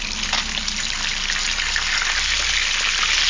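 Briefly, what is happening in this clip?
Small mojarra fish frying in hot oil, sizzling steadily with many small crackles and pops.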